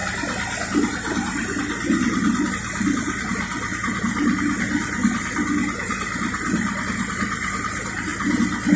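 Water rushing and splashing along the hull of a moving excursion boat, a steady rushing wash with small irregular surges, over a low steady drone from the boat's engine.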